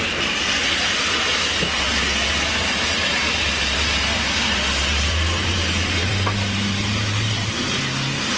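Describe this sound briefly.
Street traffic around a standing steam bus: a motor vehicle's engine hums and rises in pitch as it pulls away, over a steady hiss of outdoor noise.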